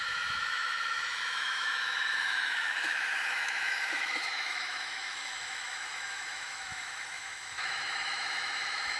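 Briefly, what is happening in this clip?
Simulated tractor diesel engine sound from the RC Schlüter 1250 VL model's Benedini sound module, played through a small onboard speaker with no deep bass, its pitch rising and falling with the throttle while the model pulls a four-furrow plough.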